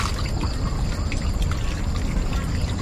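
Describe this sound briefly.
Water trickling and splashing into a tarpaulin frog pond, a steady running-water sound.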